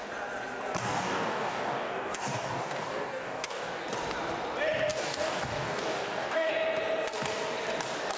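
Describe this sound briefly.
Badminton being played in a large sports hall: repeated sharp racket hits on the shuttlecock and thuds of players' shoes on the wooden court, over steady background chatter of onlookers.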